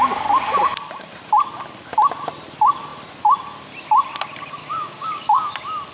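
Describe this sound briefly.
White-breasted waterhen calling.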